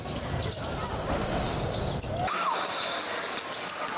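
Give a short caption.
A basketball being dribbled hard on a hardwood gym floor, a quick run of sharp repeated bounces.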